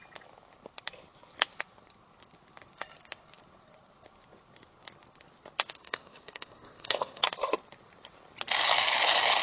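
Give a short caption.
Wooden hand-cranked coffee mill grinding coffee beans in several spells of dense grating.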